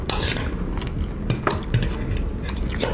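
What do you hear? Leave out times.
Metal spoon and fork stirring and tossing a large pan of wet instant noodles, with irregular clinks and scrapes of the cutlery against the metal pan.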